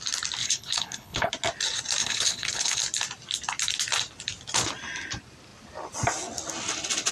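Small, quick clicks and crinkles of jewellery and its packaging being handled, with a short lull near the end.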